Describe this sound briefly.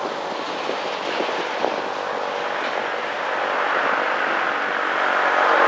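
Car driving slowly along a street, a steady road and engine noise.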